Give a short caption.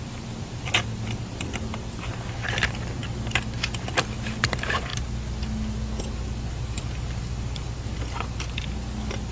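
Irregular metallic clicks, clacks and light knocks of a .223 semi-automatic rifle being taken apart by hand with a long screwdriver as its wooden stock is swapped for a plastic one.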